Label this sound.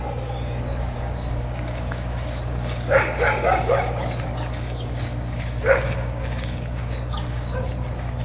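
animal call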